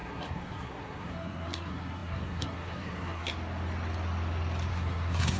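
A steady low motor rumble that grows louder, with scattered sharp crackles from a paper-wrapped baguette being handled and a short paper rustle near the end.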